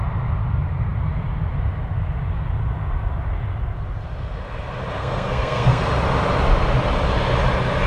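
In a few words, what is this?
aircraft engine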